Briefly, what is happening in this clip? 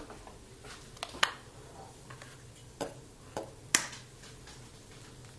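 Scattered kitchen clicks and knocks.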